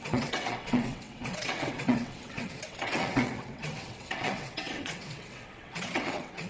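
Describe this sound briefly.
Automatic sachet dispenser running.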